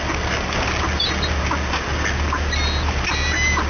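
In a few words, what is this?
duck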